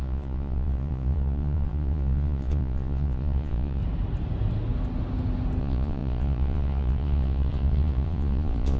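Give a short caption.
Car driving at highway speed, heard from inside the cabin.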